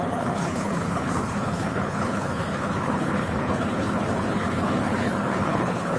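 Harley-Davidson touring motorcycle V-twin engine running steadily at road speed, with wind rush over the bikes. The engine note drops slightly near the end.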